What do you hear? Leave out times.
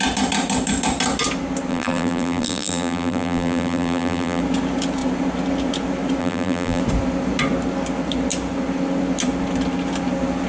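Hand ratchet clicking as bolts on a steel front differential skid plate are turned.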